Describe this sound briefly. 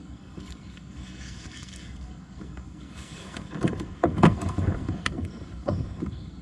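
Handling noise of a fishing rod, spinning reel and gear in a kayak: scattered clicks and knocks over a low steady rumble.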